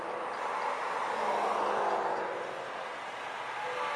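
Road traffic: a vehicle passing by, its tyre and engine noise swelling to a peak about two seconds in and then easing.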